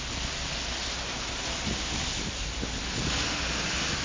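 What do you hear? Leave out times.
Wet-weather city traffic: tyres hissing on wet roads and passing vehicles, over steady rain noise.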